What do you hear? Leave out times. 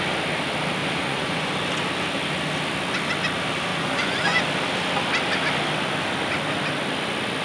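Outdoor industrial-yard ambience: a steady wash of noise with a low hum under it, and a few short high chirps or squeaks scattered through it.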